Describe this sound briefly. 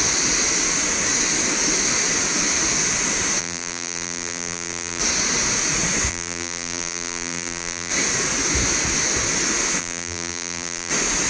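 River water rushing steadily past the bank, with a constant high-pitched drone over it.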